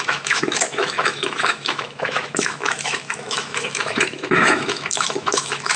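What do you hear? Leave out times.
A person eating spicy ramyeon noodles: wet chewing, slurping and small mouth clicks follow close on one another.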